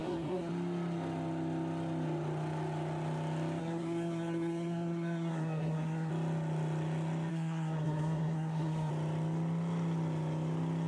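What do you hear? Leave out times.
Engines of lifted mega mud trucks on giant tractor tires running under load through deep mud. The loud, steady drone slowly rises and falls in pitch.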